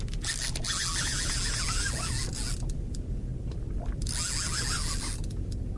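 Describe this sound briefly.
Multiplier fishing reel being cranked hard in two spells, its gears grinding, while a hooked fish pulls on the bent boat rod.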